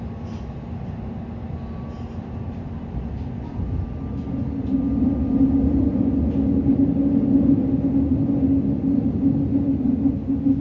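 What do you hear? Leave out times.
Berlin S-Bahn class 483/484 electric multiple unit running between stations, heard from inside the passenger car: a steady rumble of the wheels and running gear with a humming tone.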